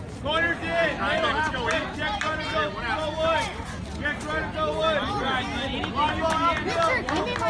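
Several voices talking and calling out at once, indistinct chatter with no clear words, and a single sharp click about two and a half seconds in.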